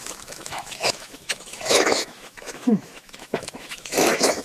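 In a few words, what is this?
eating watermelon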